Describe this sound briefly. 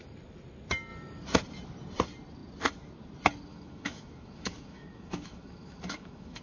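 Blows of a hand tool.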